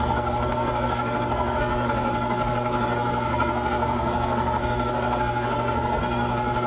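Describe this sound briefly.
Small engine idling steadily with an even, unchanging hum.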